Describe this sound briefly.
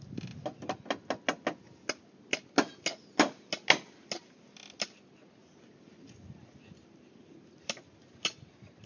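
Hammering.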